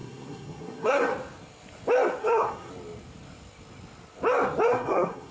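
Dog barking six times, a single bark, then two, then three in quick succession, at what is only a bag behind the garden fence.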